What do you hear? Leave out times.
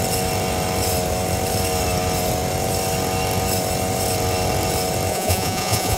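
Brush cutter's small engine running steadily while cutting grass.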